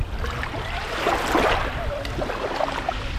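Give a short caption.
Small waves lapping and washing over a shallow pebbly shoreline.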